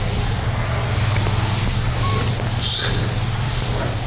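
Board duster rubbed back and forth over a chalkboard, wiping off chalk in quick repeated strokes, with one louder stroke about two and a half seconds in.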